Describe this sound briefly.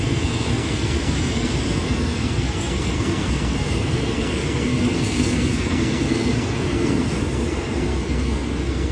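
Passenger train pulling out.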